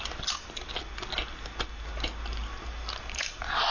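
Close-miked chewing of a soft meat-filled roll: irregular wet mouth clicks and smacks, then a louder bite into the roll near the end, over a steady low hum.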